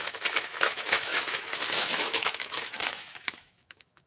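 Small clear plastic bags of diamond-painting drills crinkling as they are handled. The crackle stops about three and a half seconds in, leaving a few soft clicks.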